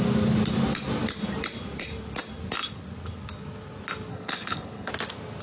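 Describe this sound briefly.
Hammer striking metal.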